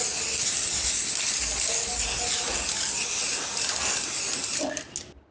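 Homemade spray can, pressurised with air from a bicycle pump through a bicycle tyre valve, spraying thinned black paint: a steady hiss for about five seconds that fades and stops near the end.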